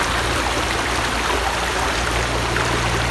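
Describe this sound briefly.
Shallow river flowing steadily over a pebbly, rocky bed, a continuous rushing and rippling.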